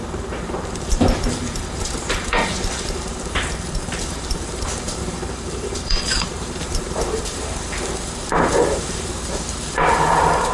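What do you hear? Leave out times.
A metal spoon clinking and scraping against a ceramic bowl as pancake batter is spooned onto a hot buttered griddle: about seven separate sharp clinks spread over the stretch, above a faint low sizzle of butter.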